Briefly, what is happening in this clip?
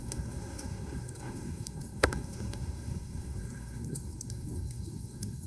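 Log campfire crackling faintly, with scattered sharp pops.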